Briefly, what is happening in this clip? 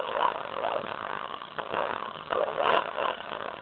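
Irregular splashing and gravel crunching in a shallow stream bed: a run of short, uneven bursts with no steady tone.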